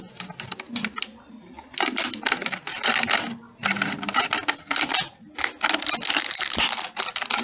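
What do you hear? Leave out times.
Clear plastic bag crinkling and rustling as a circuit board is handled inside it and worked out of the wrapping.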